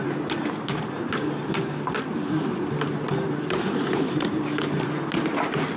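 Quick, irregular taps of a hockey stick blade on a street hockey ball on asphalt as a skater stickhandles, a few taps a second. A low steady hum runs underneath.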